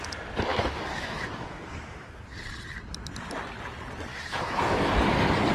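Surf washing onto the beach with wind on the microphone, swelling louder about four and a half seconds in, while a spinning reel is cranked. A few faint clicks come about three seconds in.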